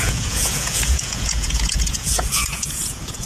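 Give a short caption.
Hand work on a car's steering knuckle assembly: scattered light metal clicks and knocks of tools and parts.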